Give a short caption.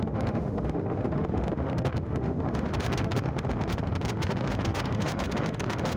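Speedboat under way at speed: steady wind buffeting the microphone over the boat's engine and rushing water.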